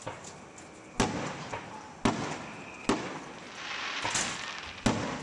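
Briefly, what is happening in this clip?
Aerial firework shells bursting overhead.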